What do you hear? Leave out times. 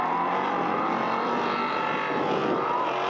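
Formula Offroad hill-climb buggy's engine revving hard at full throttle up a sand slope.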